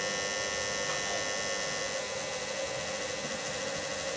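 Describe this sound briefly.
Small battery-powered blower fan running with a steady hum, blowing air into a wood-fired tin-can stove; the blower is not very loud.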